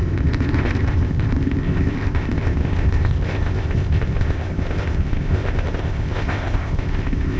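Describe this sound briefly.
Wind buffeting the microphone of a handlebar-mounted camera on a mountain bike ridden fast, a steady low rumble, over the noise of knobby tyres on gravel, grass and dirt trail with many small knocks and rattles from the bike.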